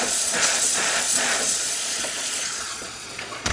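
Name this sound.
espresso machine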